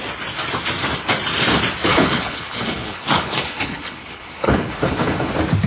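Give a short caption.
Live carp and water sloshing in a plastic tub, with knocks as the tub is handled.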